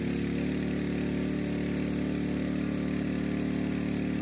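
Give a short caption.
Small gasoline engine of a well-jetting rig running steadily at constant speed, powering the pump that jets water down the bore.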